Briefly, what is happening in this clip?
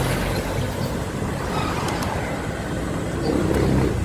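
Motor scooter's engine running at low road speed, with road and wind noise from the ride.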